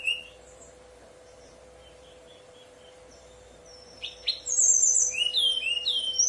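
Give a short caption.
Brown-chested jungle flycatcher (sikatan rimba dada coklat) singing: two quick phrases of high, fluty whistled notes.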